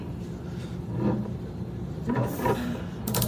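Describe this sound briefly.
Glass soda bottle handled and set down on a table.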